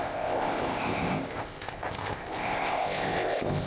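Cardboard scraping against cardboard as an inner box is slid out of a cookware set's outer carton, in two long scrapes.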